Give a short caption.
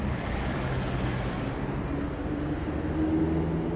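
Street traffic: a car engine running close by over a steady traffic hum.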